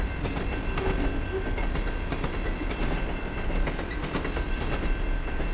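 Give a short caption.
Freight train cars, including a string of CP Rail camp cars, rolling past at steady speed: a continuous low rumble of steel wheels on rail with a constant patter of clicks.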